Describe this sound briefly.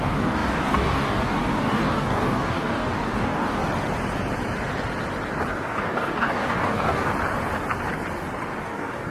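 Street traffic: cars passing one after another in a steady wash of tyre and engine noise that swells and fades several times.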